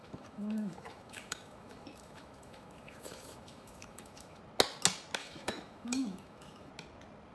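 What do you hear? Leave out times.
Metal chopsticks and a spoon clinking and scraping against a ceramic bowl while eating, in scattered, irregular taps with quiet gaps between them.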